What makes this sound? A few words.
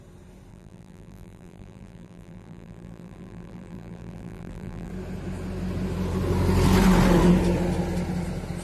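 vehicle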